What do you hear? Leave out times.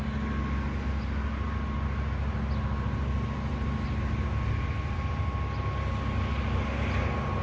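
A diesel-hauled freight train approaching and passing.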